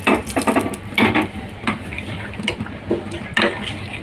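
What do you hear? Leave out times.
Semolina batter being stirred in a glass bowl with a steel ladle.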